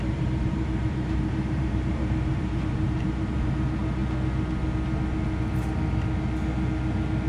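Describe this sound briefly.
Komatsu excavator's diesel engine running at a steady, unchanging pitch while it holds a concrete pump tank suspended on a chain.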